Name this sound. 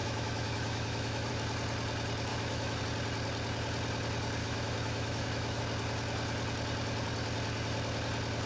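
diesel engine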